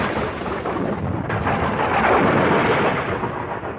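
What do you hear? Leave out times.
Thunderstorm.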